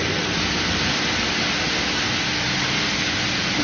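Steady background hiss of room noise with a faint, even hum and no distinct sound events.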